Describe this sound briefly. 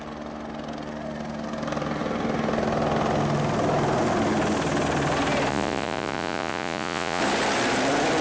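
Rally cars passing at full attack on a gravel stage, engines revving hard and rising and falling in pitch through gear changes, over the noise of tyres on loose gravel. Several passes follow one another, with abrupt changes of sound between them.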